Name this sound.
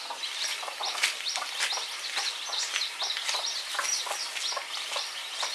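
animal chirp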